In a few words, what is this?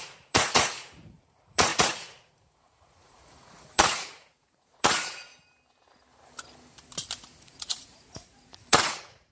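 pistol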